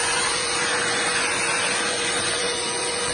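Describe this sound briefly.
Hitachi vacuum cleaner running steadily, its floor nozzle pushed over carpet, drawing suction through the repaired hose: a steady rush of air with a steady whine.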